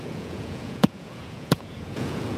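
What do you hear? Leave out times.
A coconut being struck against a rock to crack it open: five sharp knocks at uneven intervals, over a steady background hiss.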